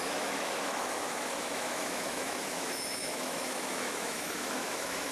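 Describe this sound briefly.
Steady crowd noise of a busy pedestrian street: a dense, even murmur of many people.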